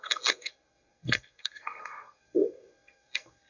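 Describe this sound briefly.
A handful of separate sharp clicks and clacks from a Serbu Super Shorty 12-gauge pump shotgun being worked by hand to clear a jam, a 1¾-inch Aguila short shell that failed to feed.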